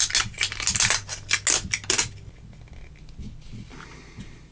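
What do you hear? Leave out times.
Sharp crackles and clicks of the foil wrap on a plastic surprise egg being cut and peeled away.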